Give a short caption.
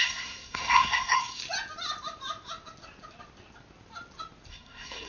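A woman shrieking from the shock of ice water just poured over her head.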